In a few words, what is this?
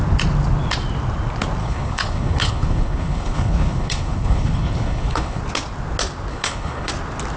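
wood chopping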